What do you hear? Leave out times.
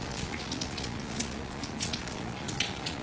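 Light rain during a weak thunderstorm.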